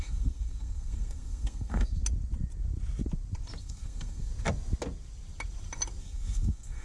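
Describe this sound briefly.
A socket wrench working the lower mounting bolt of a car's air-conditioning compressor: irregular metallic clicks and knocks of tool on metal, over a continuous low rumble.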